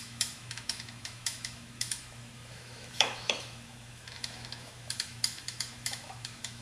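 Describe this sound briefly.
Caulking gun being squeezed in short spells, its trigger and push-rod mechanism clicking rapidly as silicone caulk is forced out. A steady low hum runs underneath.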